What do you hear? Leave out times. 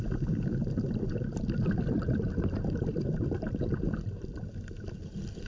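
Underwater recording through a camera housing: a muffled, steady gurgling rumble with fine crackles, the sound of a scuba diver's exhaled bubbles and the surrounding water.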